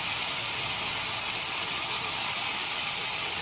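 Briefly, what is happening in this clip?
Large band sawmill running with its blade ripping lengthwise through a mahogany cant: a steady, high hiss with a faint whine.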